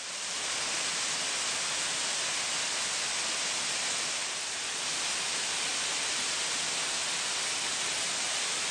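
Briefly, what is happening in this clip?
A 22 m branched waterfall pouring over rock: a steady, even rush of falling water.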